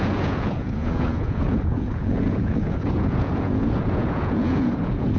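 Dirt bike engine revving up and down under load, with heavy wind buffeting on the helmet-mounted camera's microphone.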